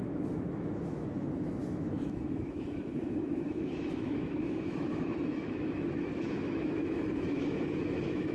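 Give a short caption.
Moscow Metro train pulling into an underground station and running along the platform: a steady rumbling that grows louder as it arrives.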